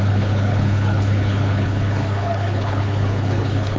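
A steady low electrical hum from kitchen machinery, unchanging throughout, with a few faint clicks.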